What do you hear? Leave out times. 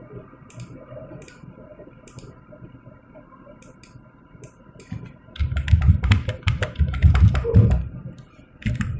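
Computer keyboard keystrokes and mouse clicks: scattered single clicks.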